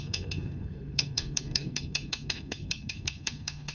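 A hand tool clicking rapidly and evenly, about six sharp clicks a second, pausing briefly about half a second in.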